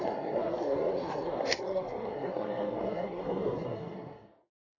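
Steady rushing outdoor noise with a few light clicks, one sharper click a little under two seconds in; the sound fades out to silence a little past four seconds in.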